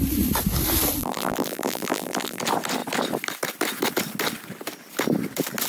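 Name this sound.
digging tool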